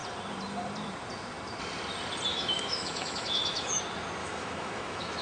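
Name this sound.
sheep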